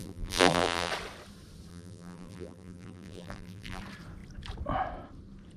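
A thrown cast net splashes down on the water about a second in, followed by faint water sounds as it sinks.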